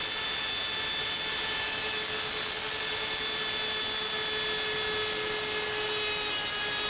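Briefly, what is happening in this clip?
Electric wood router running at full speed, a loud steady high-pitched whine. Its pitch sags slightly a couple of times as the bit takes load cutting the wood.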